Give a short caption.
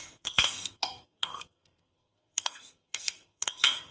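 A metal spoon scraping and clinking against a ceramic bowl and a steel mixer-grinder jar as soaked urad dal is spooned into the jar for grinding. The strokes come quickly and irregularly.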